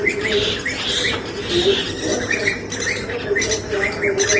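Birds chirping: many short, rising squeaky notes in quick succession, overlapping one another.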